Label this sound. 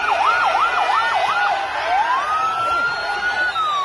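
ambulance siren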